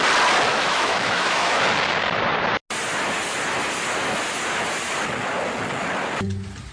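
BM-21 Grad truck-mounted multiple rocket launcher firing a salvo: a continuous loud rushing noise of rockets leaving the tubes, broken by a sudden cut about two and a half seconds in and then going on quieter until it fades away near the end.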